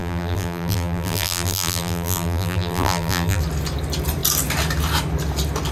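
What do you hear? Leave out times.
People eating a meal: chewing and crunching, with scattered sharp clicks and clinks on plates.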